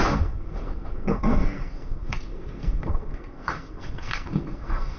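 Crackling, rustling and cardboard scrapes of a trading-card hobby box being unsealed and its lid lifted open by hand, in a run of short crackles and clicks.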